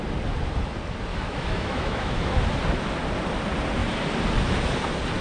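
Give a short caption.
Surf washing onto a sandy beach, swelling and easing in slow surges, with wind rumbling on the microphone.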